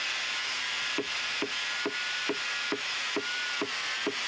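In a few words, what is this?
paint scraper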